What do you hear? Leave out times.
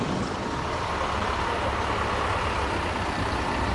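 Loud, continuous jet engine noise from four-engine airliners. A Boeing 747 lands and rolls out.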